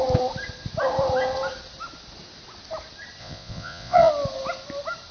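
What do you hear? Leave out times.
A pack of beagles baying on a rabbit track: several hounds' drawn-out howling bays overlapping.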